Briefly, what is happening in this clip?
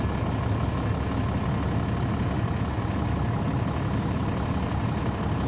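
Caterpillar C13 ACERT diesel engine of a NABI 40-SFW transit bus, heard from on board, running steadily.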